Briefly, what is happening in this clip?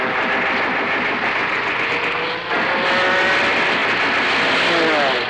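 World War II battle sound: aircraft engines running under continuous rapid anti-aircraft gunfire.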